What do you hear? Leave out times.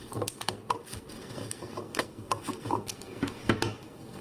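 Scissors snipping and working at a thin clear plastic cup fitted over a plastic plant pot, with irregular crackling clicks from the plastic and a few short squeaks.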